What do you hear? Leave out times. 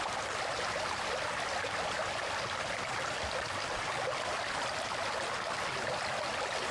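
Shallow woodland creek running: a steady, even babble of flowing water.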